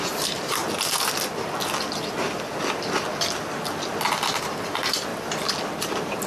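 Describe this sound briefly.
Crunching and chewing of crispy pata (deep-fried pork knuckle), bitten close to the microphone.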